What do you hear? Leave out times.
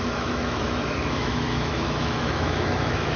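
Steady low hum of a motor vehicle engine idling, with faint distant voices.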